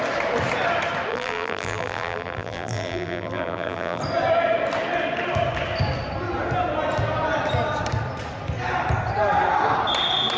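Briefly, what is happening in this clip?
Several voices of players and spectators talking and calling out in a large echoing gym, with sharp thumps of a volleyball being hit or bounced on the hardwood floor.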